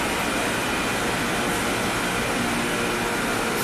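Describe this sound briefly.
Ceramic tile production line running: the belt-and-pulley drive and rollers of the conveyor, with a loud, steady mechanical noise and a faint hum.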